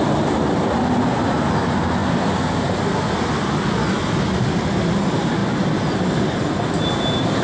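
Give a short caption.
A Hong Kong double-decker electric tram running along its street track, giving a steady rolling rumble of wheels on rails.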